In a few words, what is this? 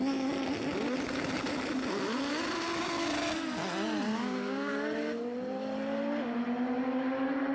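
race car engine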